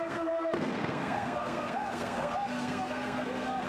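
Police water cannon spraying a jet of water: a loud continuous rush with a steady low hum from the truck. A crowd is shouting over it.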